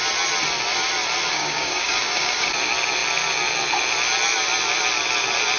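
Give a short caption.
Handheld rotary tool spinning a small polishing bit against a diecast zinc chassis, giving a steady whir.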